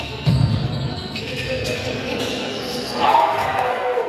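Basketball game in a sports hall: the ball thudding on the hardwood court, loudest about half a second in, with players' voices and a shout near the end, all echoing in the hall.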